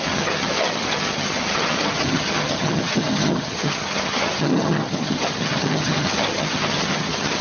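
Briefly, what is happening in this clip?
Golf-ball-sized hail and heavy rain pelting down in a steady, dense hiss, with scattered sharper hits of stones striking.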